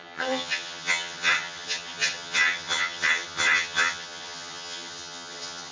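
Sliced onions frying in hot ghee in a karahi, with a metal spoon clinking and scraping against the pan about a dozen times in the first four seconds, then steady sizzling alone.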